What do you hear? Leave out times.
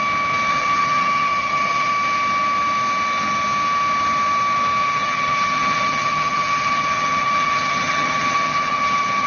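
De Havilland Vampire T.11's Goblin turbojet running steadily on the ground: a constant high-pitched whine over a rushing hiss.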